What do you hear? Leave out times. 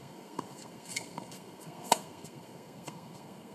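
Tennis balls struck by rackets in a groundstroke rally.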